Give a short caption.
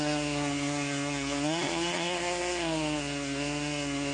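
Neotec NS892 two-stroke chainsaw, a Stihl MS660 clone on a 36-inch bar, running at full throttle while cutting through a large log. Its engine note dips briefly and recovers several times as the chain loads up in the cut.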